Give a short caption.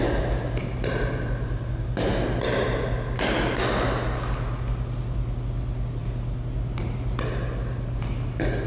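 Paddles hitting a plastic pickleball back and forth in a warm-up.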